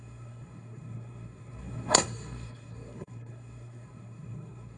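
Golf club striking a ball off the tee: a single sharp crack about two seconds in, over a steady low background hum.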